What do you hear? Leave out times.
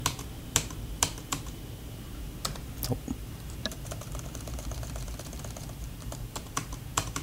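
Computer keyboard keys tapped in faint, irregular short runs of clicks.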